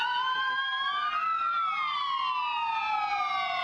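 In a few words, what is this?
siren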